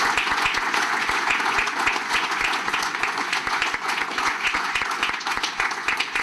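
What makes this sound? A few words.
applause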